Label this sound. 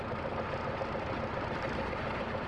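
aircraft engine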